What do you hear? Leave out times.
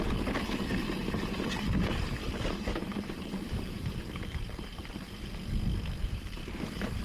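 Mountain bike riding down a dirt trail: tyre noise on the dirt, with scattered knocks and rattles from the bike over bumps, and wind rumbling on the handlebar camera's microphone.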